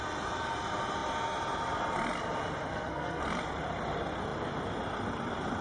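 A convoy of heavy trucks driving slowly past at close range, their diesel engines running with a steady, loud noise.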